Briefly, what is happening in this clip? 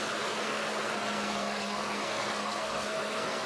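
Large tree-stump shredder and excavator running together: a constant mechanical whirr with steady humming tones and no breaks, as stumps are fed into the shredder's hopper.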